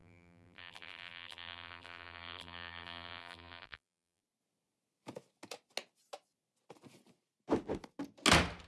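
Electric hair clipper buzzing steadily for about three seconds, then cutting off. After a pause comes a string of short thuds and knocks, the loudest two near the end.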